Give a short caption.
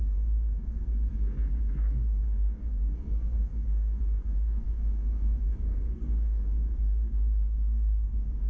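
Steady low rumble of an off-road vehicle driving slowly along a dirt trail.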